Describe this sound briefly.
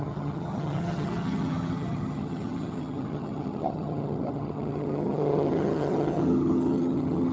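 Heavy road traffic of trucks, cars and motorcycles moving slowly past, with engines running throughout.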